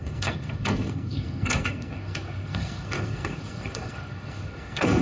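A screen door being handled as someone comes in: a few light clicks and knocks, then one loud knock near the end as the door is shut.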